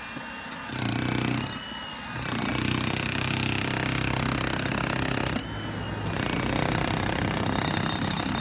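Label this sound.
jackhammer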